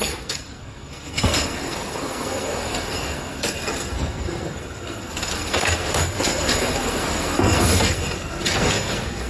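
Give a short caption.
Garbage truck on a recycling route, its diesel engine running with several loud knocks and bangs.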